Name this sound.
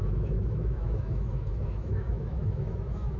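train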